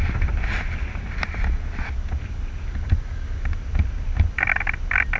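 Wind buffeting the microphone as a steady low rumble, with scattered light clicks and knocks.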